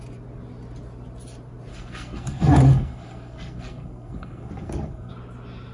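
Trading cards and packs being handled off camera: one loud knock and rustle about two and a half seconds in, and a fainter one about two seconds later, over a low steady hum.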